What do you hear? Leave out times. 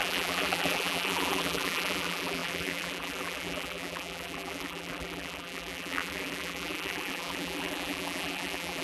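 Small rocky jungle stream cascading over boulders: a steady rush of running water, swelling and easing a little in level.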